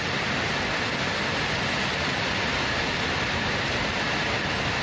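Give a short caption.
Heavy rain pouring down, a dense, even rush that holds steady throughout.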